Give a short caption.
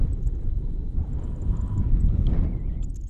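Wind rushing over the camera's microphone in flight under a tandem paraglider.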